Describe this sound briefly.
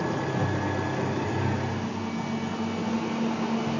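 Stand mixer with a whisk attachment whipping cream cheese, cream and sugar into a stiff frosting.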